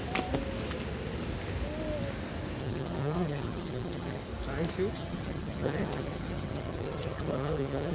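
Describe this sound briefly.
Crickets chirping: a steady, high, finely pulsed trill that never breaks, with faint voices underneath.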